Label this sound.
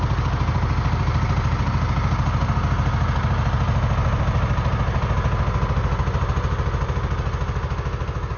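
boat engine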